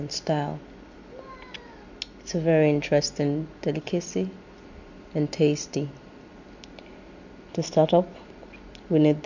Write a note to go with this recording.
Towards the end of the work day, Chinelo sits to record a recipe for her Nigerian Goat meat pepper soup and is suddenly interrupted...